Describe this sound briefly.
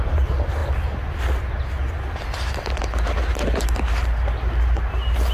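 Footsteps on a dirt trail, a few scattered scuffs and crunches, over a steady low rumble of distant road traffic.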